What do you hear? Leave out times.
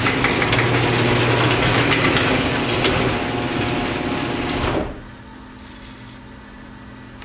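Genie H4000A-2 screw-drive garage door opener running the door closed, a steady motor hum with the rattle of the screw drive and door.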